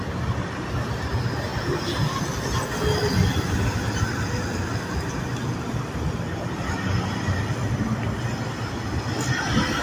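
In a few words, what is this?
car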